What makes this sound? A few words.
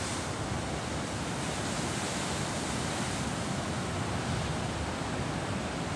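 ocean surf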